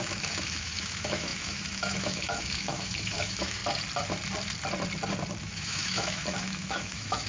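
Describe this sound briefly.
Chopped chillies, shallots and garlic sizzling in oil in a metal wok, with a steady hiss. A slotted metal spatula scrapes and clinks against the pan in many short strokes as the food is stir-fried.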